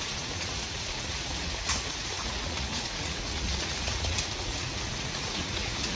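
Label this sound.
rain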